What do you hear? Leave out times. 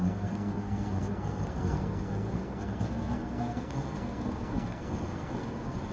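Car driving at road speed heard from inside the cabin: a steady rush of tyre and road noise under a low engine hum whose pitch shifts a few times.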